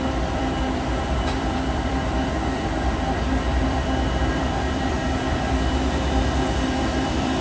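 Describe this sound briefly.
Norfolk Southern diesel-electric freight locomotives rolling slowly past, their engines giving a steady low drone.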